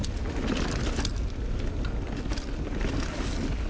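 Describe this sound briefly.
Giant Trance 29 full-suspension mountain bike ridden fast over dirt singletrack: a steady rumble of tyres and wind buffeting the camera microphone, with frequent knocks and rattles as the bike hits roots and bumps.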